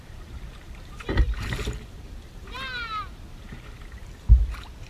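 Canoe paddling: two paddle strokes, the first about a second in with a knock and a brief splash of water, the second a low knock near the end. A short high-pitched voice sounds once between them.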